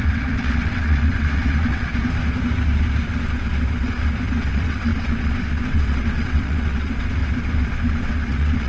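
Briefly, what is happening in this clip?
Motorcycle running steadily at cruising speed on a gravel road, under a deep, constant rumble of wind and road noise.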